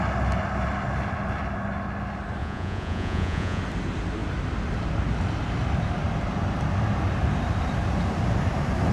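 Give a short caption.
Duewag GT8 articulated trams running on the rails.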